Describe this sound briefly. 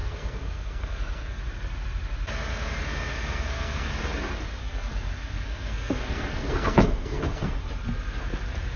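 Lifted Jeep Wrangler's engine running at low speed as it rock-crawls up a boulder-strewn trail, a steady low rumble, with several sharp knocks from tyres and chassis on rock.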